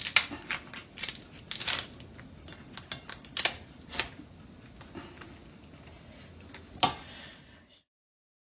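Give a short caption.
Kitchen shears cutting through a steamed lobster tail's shell.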